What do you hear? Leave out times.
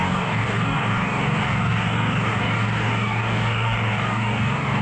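Walk-behind concrete power trowel's small petrol engine running steadily under load as the trowel is worked across a wet concrete slab.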